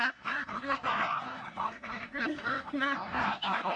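Domestic geese honking, a rapid run of short calls several times a second.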